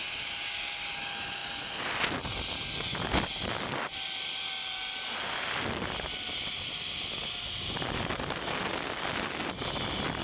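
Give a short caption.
Zip line trolley pulleys running along the steel cable.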